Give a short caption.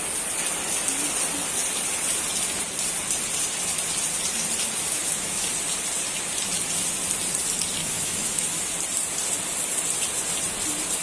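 Heavy rain falling steadily on leaves and splashing into standing floodwater: an even hiss, brightest high up, full of small ticks of single drops.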